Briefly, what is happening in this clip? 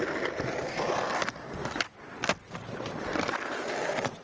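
Skateboard wheels rolling over a concrete skatepark, with repeated sharp clacks of the board popping and landing on the ramps.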